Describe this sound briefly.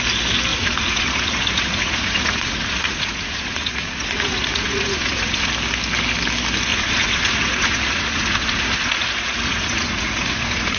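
Surfperch fillets sizzling as they fry in hot olive oil in a nonstick pan.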